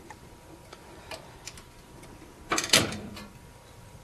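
Metal clicks and knocks as a ceramic-hob radiant hotplate element is lifted off its brackets and out of the cooker's metal chassis. A few light ticks come first, then a louder double clatter about three seconds in.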